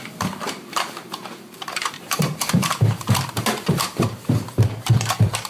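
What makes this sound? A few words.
footsteps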